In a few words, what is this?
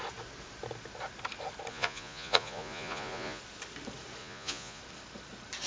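paper rubbing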